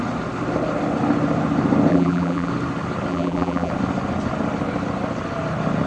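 Small single-engine propeller airplane flying overhead, its piston engine droning steadily, swelling in level about midway and again near the end.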